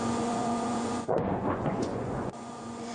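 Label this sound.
explosion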